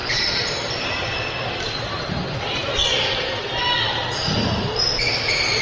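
Basketball game sound on a gym floor: sneakers squeaking on the hardwood in many short high squeaks, a ball being dribbled, and voices murmuring in the hall.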